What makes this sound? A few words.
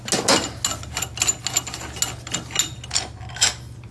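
bearing puller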